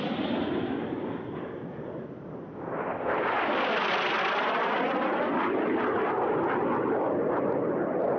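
Racing jet aircraft flying low past at speed, a continuous jet engine roar. The noise eases slightly, then a second jet passes overhead about two and a half seconds in, louder, with the sweeping rise and fall of a flyby.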